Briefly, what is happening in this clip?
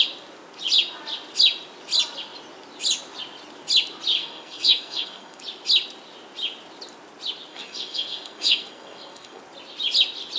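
Small songbirds chirping.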